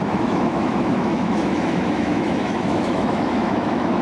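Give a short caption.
London Underground Piccadilly line 1973 Stock trains running past at speed: a steady rumble of wheels on rail with rail-joint clatter.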